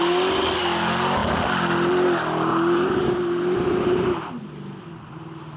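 V8 muscle car engine held at high revs, its pitch wavering, with tyres spinning and squealing in a burnout; the revs cut off sharply about four seconds in, leaving a quieter rumble.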